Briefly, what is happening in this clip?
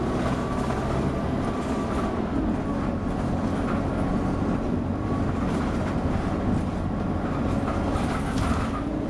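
Dennis Dart SLF bus heard from inside the saloon, its engine running hard under way with a whine that climbs and drops in pitch a few times as it accelerates and changes gear. Road noise and frequent body rattles run underneath.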